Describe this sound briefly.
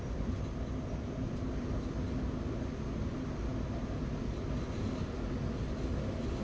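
RER B commuter train running along the line, heard from inside the driver's cab: a steady low rumble of wheels on rails.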